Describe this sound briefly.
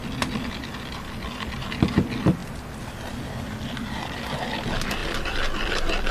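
Wooden spoon stirring and scraping a spice mixture in a wooden bowl.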